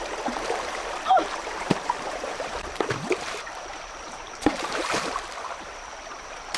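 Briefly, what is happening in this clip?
Shallow rocky stream running steadily, broken by a handful of sudden splashes and knocks as stones are tossed into the water.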